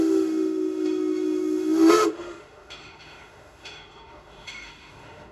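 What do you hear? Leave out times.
Steam locomotive running with steady rhythmic chuffs.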